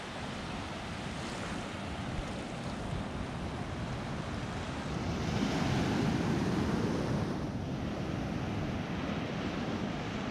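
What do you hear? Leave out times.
Sea surf washing in around shallow water, a steady rushing wash.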